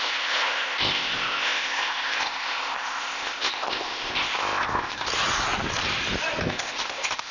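Ice hockey skates scraping and carving on the ice, with many sharp clacks of sticks and puck, heard close up from a player-worn camera.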